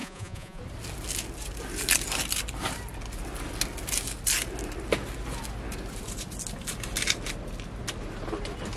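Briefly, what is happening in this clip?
A knife peeling the dry skin off an onion.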